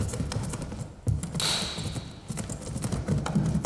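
Hand seam roller being pressed and rolled over EPDM form flashing on a sheet-metal scupper, seating the flashing tight into the 90-degree corner, giving a run of small clicks and taps. There is one louder sharp sound about one and a half seconds in.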